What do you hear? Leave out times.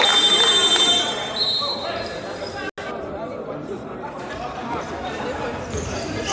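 Indoor basketball game sound in an echoing gym: players' voices and high shoe squeaks with a ball bouncing on the hardwood court.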